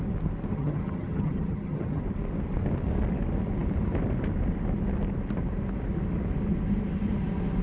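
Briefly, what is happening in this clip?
Steady wind rushing over a bicycle-mounted action camera's microphone at racing speed, about 40 km/h.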